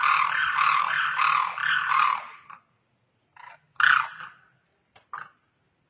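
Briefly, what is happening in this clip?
Demoiselle crane calling.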